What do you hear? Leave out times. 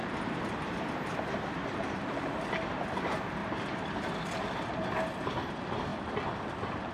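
Ganz articulated tram running along the track.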